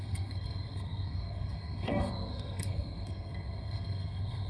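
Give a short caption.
Hand work on a brake rotor hub.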